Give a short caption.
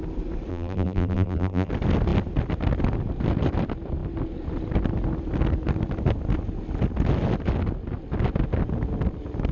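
Heavy wind noise buffeting the microphone of a camera riding on a moving Vespa LXV 150 scooter, coming in uneven gusts. Underneath it, faintly, the scooter's single-cylinder engine runs at a steady road speed.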